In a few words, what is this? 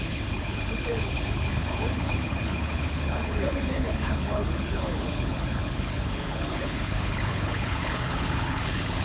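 bus engine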